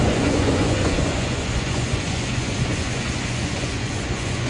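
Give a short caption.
Steady outdoor background noise, a low rumble with hiss, easing off gradually.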